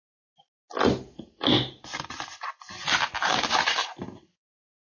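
Hands handling a rubber balloon and scissors over a glass dish: two sharp thumps close together, then a couple of seconds of soft rubbing and scraping of the balloon's rubber.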